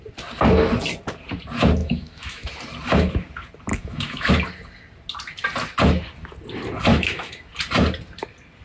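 Water sloshing and splashing in a basin as pig intestines are washed by hand. It comes in about seven separate bursts roughly a second apart, the loudest about half a second in.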